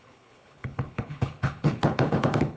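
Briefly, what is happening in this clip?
Small mallet tapping round wooden inlay plugs into drilled holes in a wooden tabletop, in quick runs of sharp knocks.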